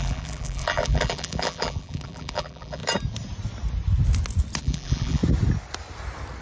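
Metal clinks of a camp pot and its lid as the lid is put on the pot of snow set over the fire to melt. A quick run of clinks in the first few seconds and one sharp clink near the middle, over low rumbling handling noise.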